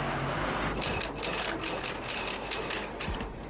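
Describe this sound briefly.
Street sound from news footage: a vehicle engine running under a noisy background.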